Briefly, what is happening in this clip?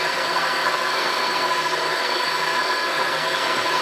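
Milling machine running a small end mill into a metal pommel block.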